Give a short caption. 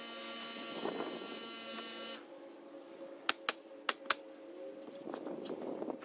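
Ridgid coil roofing nailer firing nails into asphalt shingles.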